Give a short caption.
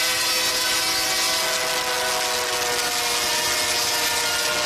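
Freight train locomotive sounding its multi-note air horn in a string of long blasts that grow louder as it approaches.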